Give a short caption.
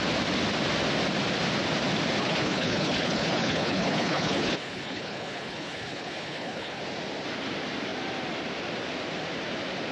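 Waterfall rushing steadily as white water cascades down rock slabs.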